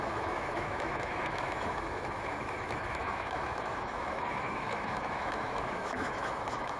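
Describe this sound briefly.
00 gauge model train rolling along the track past the platform: a faint, steady running rumble.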